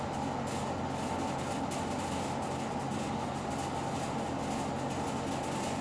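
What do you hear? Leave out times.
Fujitec passenger lift car travelling down many floors, heard from inside the car: a steady hum and rumble of the car in motion.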